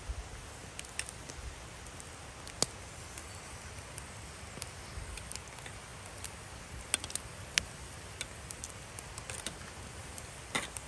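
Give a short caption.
Scattered light clicks and taps from hands, a knife and a clay stew pot.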